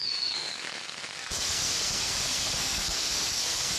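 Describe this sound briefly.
Firework fountains hissing.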